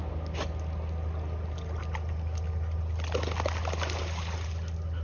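Water sloshing and splashing as a dog swims and then wades through a shallow creek, livelier from about halfway through, over a steady low rumble.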